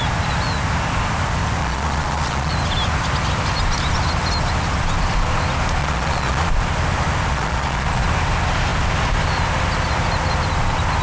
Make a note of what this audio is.
Soundscapes > Nature
Boardwalk leading down to secluded public beach, early morning, seagulls, birds, wind, distant traffic